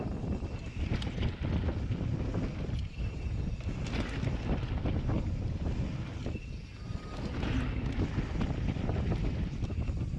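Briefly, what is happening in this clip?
Wind buffeting the camera microphone and the tyres of a Santa Cruz Nomad mountain bike rumbling over a dirt trail at speed, with steady rattling and clatter from the bike over bumps.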